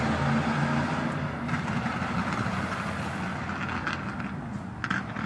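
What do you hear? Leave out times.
A road vehicle passing close by.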